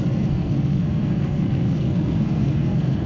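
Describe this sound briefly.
Steady low cabin drone of a Boeing 747-8 climbing after takeoff, its four GE GEnx-2B engines and the airflow past the fuselage heard from inside at a window seat.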